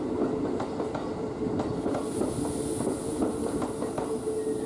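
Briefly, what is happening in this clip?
Keikyu electric commuter train moving slowly through the station, its wheels clattering over rail joints and points.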